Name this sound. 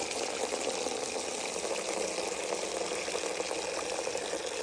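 running water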